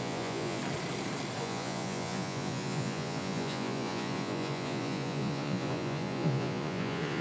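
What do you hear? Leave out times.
HO scale Märklin model trains running along the layout track: a steady rolling rumble of metal wheels on rails.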